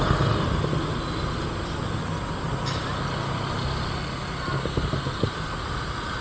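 A small motorcycle engine runs at low road speed under road and wind noise, growing a little quieter in the second half. There is a faint click about two and a half seconds in.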